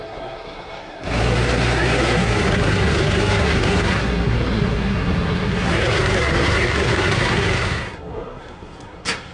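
A motor runs steadily for about seven seconds, starting and stopping suddenly, followed by a few light clicks.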